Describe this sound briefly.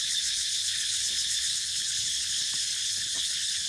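Dense, steady chorus of insects, high-pitched and unbroken.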